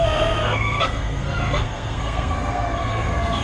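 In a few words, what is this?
bird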